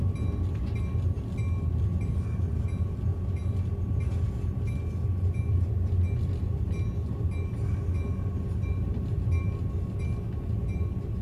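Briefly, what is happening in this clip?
Diesel locomotive engine running steadily as the locomotive moves along the track, heard up close from on board near the exhaust stack. A regular high-pitched ping repeats throughout, with scattered clicks over the engine.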